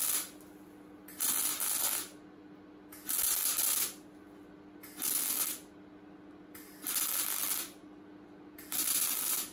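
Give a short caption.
MIG welder welding thin steel door-frame metal.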